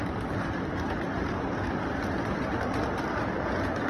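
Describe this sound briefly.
Model train running past on its track: a steady rumble of wheels and motor with irregular clicks from the rail joints, growing a little louder as the cars come by.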